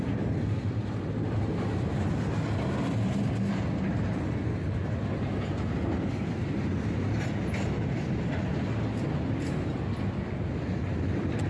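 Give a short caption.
Loud, steady rumble of a double-stack intermodal freight train's well cars rolling past on steel wheels, with scattered clicks and clanks from wheels and couplings.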